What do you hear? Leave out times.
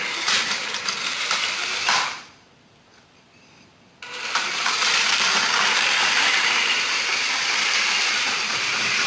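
Lego 9V train motors running, with the plastic wheels rattling and clicking over the track, and several sharp clicks.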